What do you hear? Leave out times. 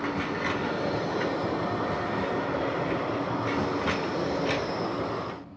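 Bombardier Flexity 2 tram running along street track, its rumble growing louder as it comes close and passes.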